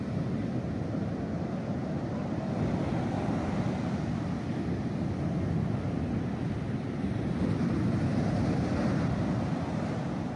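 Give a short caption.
Sea surf breaking on a sandy beach.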